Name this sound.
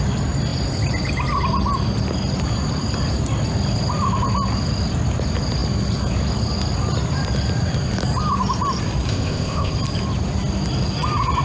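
animal calls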